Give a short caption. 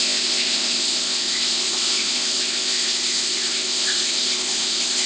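Aquarium aeration running: a steady fizzing hiss from a curtain of fine air bubbles rising to the water surface, with a low steady hum from the air pump.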